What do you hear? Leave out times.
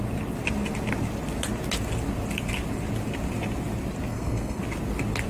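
Prairie dog gnawing a small morsel held in its front paws.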